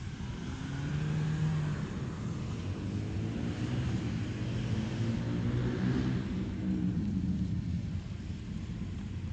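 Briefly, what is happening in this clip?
Road traffic, mainly motorcycles and scooters, passing one after another. The engines swell and fade as each goes by.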